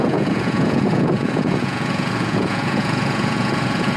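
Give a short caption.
Kohler 25 hp gas engine running a small feed mixer, with irregular knocks as the mixer turns chopped hay.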